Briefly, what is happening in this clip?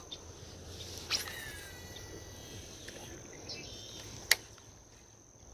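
Pond-side outdoor ambience with a steady high-pitched insect drone, over which a baitcasting rod and reel are handled.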